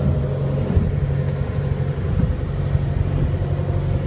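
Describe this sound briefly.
Passenger boat's engine running steadily under way, a constant low hum, with wind buffeting the microphone as a ragged low rumble.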